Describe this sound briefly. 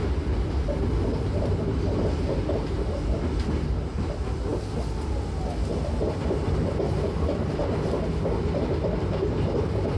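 Hankyu 9000-series electric train running, heard from inside the car.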